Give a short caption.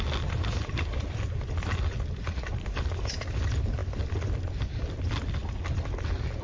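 Steady low rumble of a dog-drawn wheeled rig moving fast over a dirt trail behind a team of Siberian huskies, with scattered knocks and rattles as it jolts along.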